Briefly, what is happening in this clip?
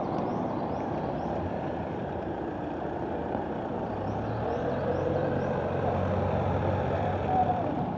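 Town street traffic: a steady hum of road noise.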